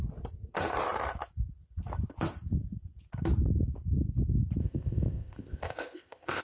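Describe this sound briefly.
Stunt scooter rolling over concrete.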